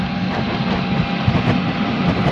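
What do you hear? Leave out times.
Model train, an ALP-45DP locomotive pulling bilevel coaches, rolling past on the layout track.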